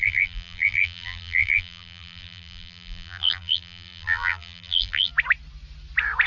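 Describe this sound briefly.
A quail calling.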